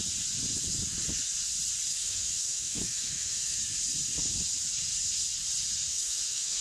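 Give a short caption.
Polish TKh steam tank engine giving off a loud, steady hiss of escaping steam.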